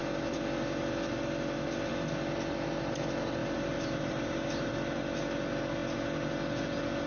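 Steady electrical hum with a few faint ticks and one sharper click about two and a half seconds in, as a screwdriver turns the trim presets on a CRT TV's board.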